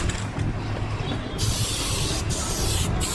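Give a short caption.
Aerosol spray-paint can hissing as black outlines are sprayed onto a wall, in several bursts with short breaks between them.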